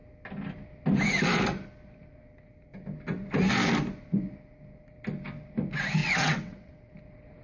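Cordless electric screwdriver driving the back screws into a stainless-steel machine cover, in three short runs of under a second each, the motor whine rising and falling in each run.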